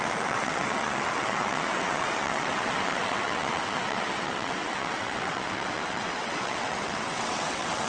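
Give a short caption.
Ocean surf breaking on a beach.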